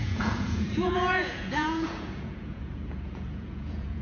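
Two short vocal calls, about a second apart, over steady low background noise in a large gym.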